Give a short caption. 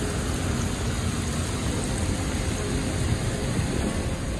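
Steady rushing of storm water: rain runoff streaming down a muddy gully, with rain falling.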